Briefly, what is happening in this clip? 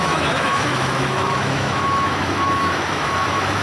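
Fire apparatus backup alarms beeping as heavy diesel fire trucks reverse, over the low rumble of their idling engines.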